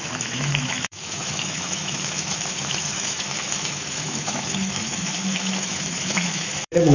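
Masala-coated karimeen (pearl spot fish) shallow-frying in hot oil in a pan, a steady sizzle. The sizzle cuts out for an instant twice, about a second in and near the end.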